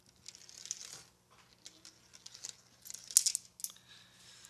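Sharper Image / Discovery Toys 313-piece plastic marble run in use: marbles clicking and rattling along the plastic track and the hand-turned elevator, in irregular clicks with a louder clatter about three and a half seconds in.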